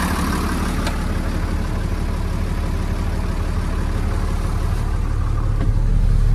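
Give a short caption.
Diesel engine of an Iveco Magirus 168M11 4x4 truck running steadily.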